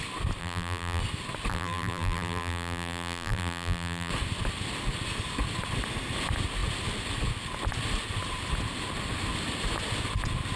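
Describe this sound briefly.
Windsurf board planing fast over choppy water: a steady rush of water and wind, broken by frequent sharp, irregular slaps as the board hits the chop.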